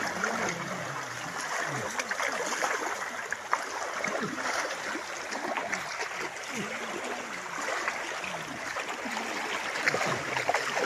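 Water swishing and splashing as a group of people wade through a shallow stream, with faint distant voices talking underneath.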